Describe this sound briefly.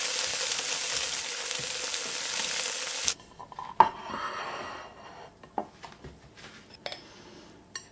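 Slices of hard tofu frying in a stainless steel pan.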